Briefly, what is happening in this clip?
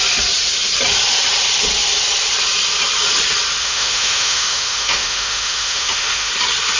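Beef chuck roast searing in hot oil in a large stainless steel pot, a loud steady sizzle that shows the oil is hot enough.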